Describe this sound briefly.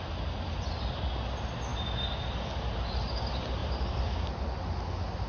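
Outdoor ambience.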